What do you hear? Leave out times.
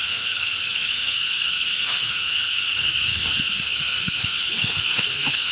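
Steady high-pitched drone of insects.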